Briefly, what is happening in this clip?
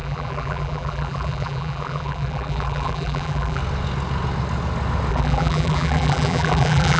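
Two Class 37 diesel locomotives working hard up a gradient, their English Electric V12 engines giving a deep, steady beat that grows louder as the train draws near.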